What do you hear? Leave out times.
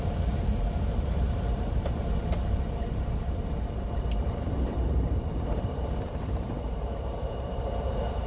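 Steady engine and road rumble inside a moving vehicle's cabin.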